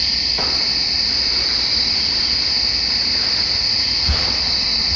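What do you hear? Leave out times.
Night insect chorus: crickets trilling in a steady high-pitched drone.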